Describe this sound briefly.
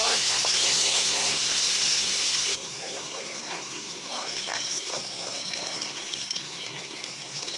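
Lentils, tomato, carrot and potato sizzling in hot oil in a pot while stirred with a wooden spoon.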